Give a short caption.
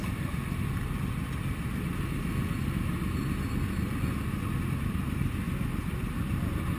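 Motorcycle engines running steadily in a slow-moving group ride, the rider's own sport bike nearest, with the surrounding motorcycles around it.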